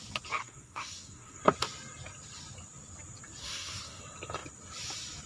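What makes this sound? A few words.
spoon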